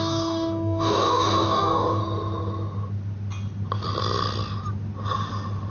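A person snoring in sleep: a few long, noisy breaths, one every second or so.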